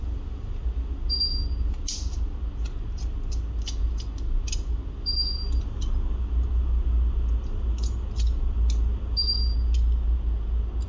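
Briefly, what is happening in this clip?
Scattered small clicks and taps of repair tools and small parts during a phone disassembly, over a steady low hum.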